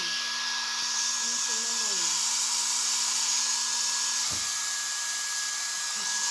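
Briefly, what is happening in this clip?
Hair dryer blowing steadily, drying a Persian cat's wet fur after its bath.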